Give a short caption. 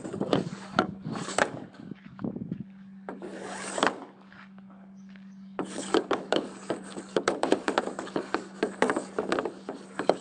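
Hockey stick blade stickhandling a puck on a plastic shooting pad: runs of rapid taps and scraping, broken by a few single sharp cracks of shots.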